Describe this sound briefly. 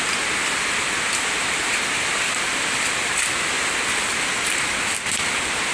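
Steady hiss of heavy rain, with a few sharp clicks scattered through it.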